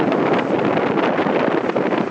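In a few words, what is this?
wind and wheels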